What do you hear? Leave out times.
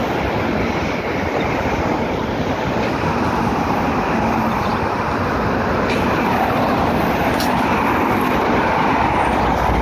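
Steady city street traffic noise from passing cars, with gusts of wind rumbling on the phone's microphone now and then.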